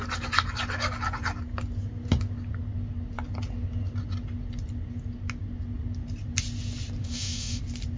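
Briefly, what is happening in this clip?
Hands rubbing and pressing a freshly glued paper journal card flat onto its backing.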